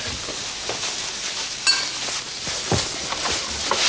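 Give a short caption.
Cutlery clinking against china dishes as a family eats at a dinner table: scattered separate clinks, a couple of them ringing briefly.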